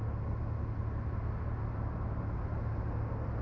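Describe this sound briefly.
Honda Gold Wing's flat-six engine running as the motorcycle slows, with a whine that falls in pitch.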